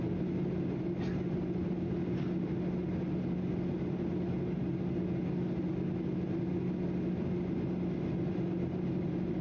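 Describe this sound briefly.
Steady cabin noise of a Boeing 737-800 in flight: the even drone of its CFM56 turbofan engines and rushing air, with a steady low hum.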